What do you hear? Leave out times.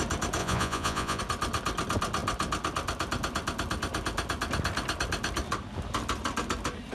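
Hydraulic breaker on a Hidromek crawler excavator hammering rock in long runs of rapid, evenly spaced blows, over the excavator's engine. The hammering stops briefly a few times.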